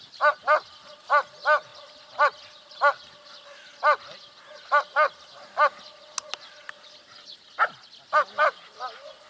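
A dog barking in short, high yelping barks, about a dozen, often in quick pairs, with a thin whine underneath and near the end. The barks come from the second dog, jealous and eager while the other dog gets the toy.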